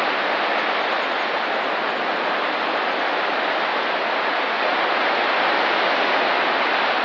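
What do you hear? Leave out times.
Ocean surf washing continuously: a steady hiss of breaking waves with only slight, slow swells in loudness.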